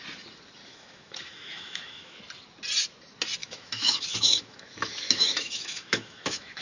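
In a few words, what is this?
fork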